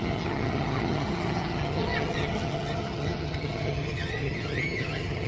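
A diesel excavator's engine running with a steady low drone, with faint children's voices calling over it.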